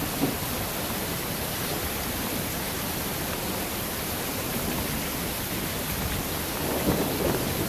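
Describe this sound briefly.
Heavy rain falling steadily, with thunder.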